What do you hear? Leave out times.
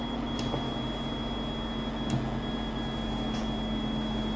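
Steady room tone of a computer recording setup: a constant low electrical hum with a thin high whine, broken by a few faint clicks.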